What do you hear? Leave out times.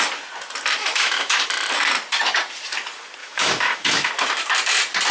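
A wooden interior door being handled: a string of knocks and clicks from the door, its handle and latch.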